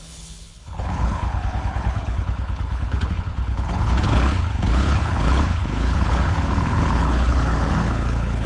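A TVS NTORQ 125 scooter's single-cylinder engine running on the move, with a heavy, uneven low rumble. It comes in suddenly about a second in.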